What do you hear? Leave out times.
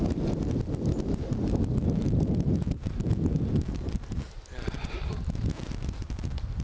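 Longboard wheels rolling over an asphalt path.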